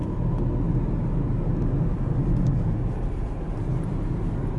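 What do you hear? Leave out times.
Car driving along a road, its engine and tyre noise heard from inside the cabin as a steady low rumble.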